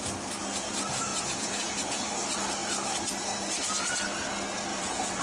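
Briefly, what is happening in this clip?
Paintbrush dabbing and scrubbing paint onto a painting board in short runs of quick taps, over a steady background hum.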